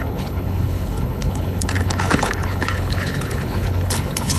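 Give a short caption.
Coated-wire crab pot rattling and clinking as a gloved hand works inside it among the crabs, a handful of sharp clicks and scrapes.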